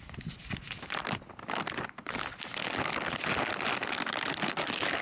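Clear plastic packaging bag crinkling and rustling as it is handled and opened: scattered crackles at first, then a dense rustle from about one and a half seconds in that stops just before the end.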